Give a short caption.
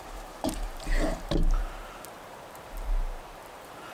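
Wooden spoon knocking on a cast-iron Dutch oven and a plate as thick meat stew is scooped out and served, with wet, sloppy plops of stew.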